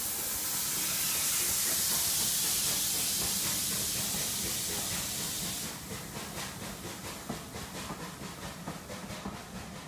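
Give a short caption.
Steam locomotive approaching and passing at a level crossing.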